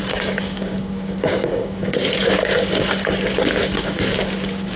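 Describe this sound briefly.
A hand squishing and mixing a wet salmon rangoon filling in a plastic bowl: irregular squelches and sharp little clicks throughout, under a faint steady hum.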